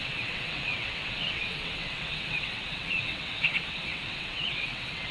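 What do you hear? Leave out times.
Forest ambience at a tropical bird feeder: a steady high insect chorus.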